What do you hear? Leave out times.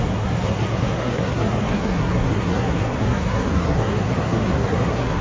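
Steady rush of water pouring and churning through the chambers of a concrete fish ladder at a river dam.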